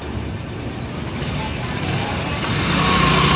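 Road vehicle passing: a steady low rumble and hiss that grows from about halfway through and is loudest near the end.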